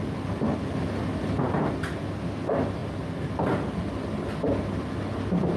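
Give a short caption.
Indesit IDC8T3 condenser tumble dryer running mid-cycle.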